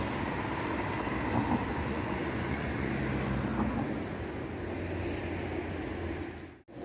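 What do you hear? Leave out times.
Two coupled TGV Duplex double-deck high-speed trainsets passing.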